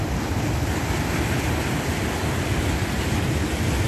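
Surf breaking and washing over rocky shore ledges, a steady rush of white water, with wind rumbling on the microphone.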